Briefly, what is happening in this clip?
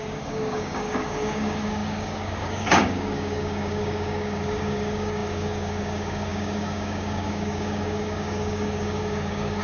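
Tata Hitachi crawler excavator working.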